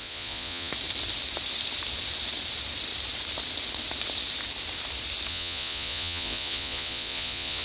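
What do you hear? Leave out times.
Heavy rain falling steadily.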